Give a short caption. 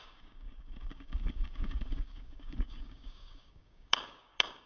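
CZ SP-01 Tactical 9mm pistol firing in fast strings.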